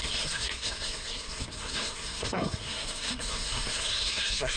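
A metal fork stirring and clinking against a stainless steel mixing bowl of water and sourdough starter, with a sharper knock about halfway through and a denser scraping near the end.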